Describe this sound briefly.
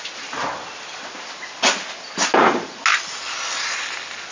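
Handling clatter at a table: a string of short knocks and clinks as dried meat is set out on a metal tray and a stainless steel pot is set down.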